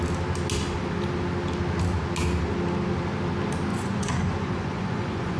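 Sharp metallic clicks of a hand driver working the bolts of a Mercedes 722.9 7G-Tronic valve body, three louder clicks about two seconds apart with a few fainter ones between, over a steady low hum.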